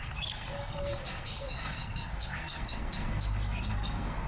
Luttons, UK - starling calls soundscape ...
starling calls soundscape ... purple panda lavaliers clipped to sandwich box to olympus ls 14 ... crow ... collared dove ... house sparrow ... blackbird ... dunnock ... robin ... wren ... blue tit ... jackdaw ... recorded close to bird feeders ... background noise ...
Helperthorpe, Malton, UK, 26 December 2019